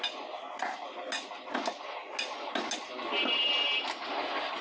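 Heavy cleaver chopping beef on a wooden chopping block, about ten sharp chops at roughly two a second, then sparser. About halfway through, a steady background noise grows louder.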